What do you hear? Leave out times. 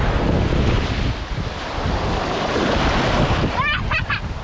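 Small sea waves washing onto a sandy shore, with heavy wind rumble on the microphone.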